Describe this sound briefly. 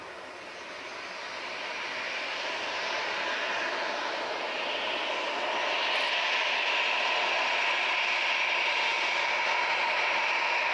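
Departing jet airliner's engines at takeoff power.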